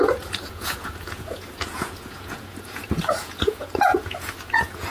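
A litter of puppies chewing and tearing at raw meat on the bone: faint scattered clicks and wet chewing, with a few brief squeaky puppy noises about three to four seconds in.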